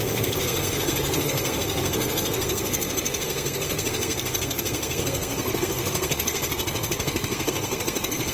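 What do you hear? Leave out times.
Helicopter running close by: rapid, steady beating of the rotor blades with a steady high whine over it.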